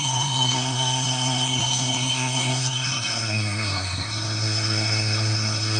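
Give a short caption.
Syil X7 CNC milling machine running a drilling/tapping cycle under flood coolant, its spindle giving a steady whine over the hiss of coolant spray.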